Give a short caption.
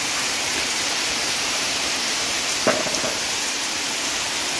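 Steady rain falling onto puddles and wet ground, an even hiss of splashing.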